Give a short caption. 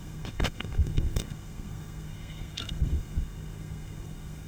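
Room tone with a steady low hum, broken by scattered soft thumps and a few sharp clicks and knocks.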